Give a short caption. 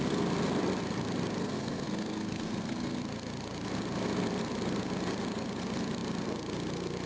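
Small gasoline engine of a Kemp chipper-shredder running steadily while branches are fed into the hopper.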